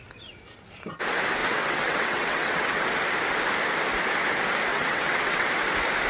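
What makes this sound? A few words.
rain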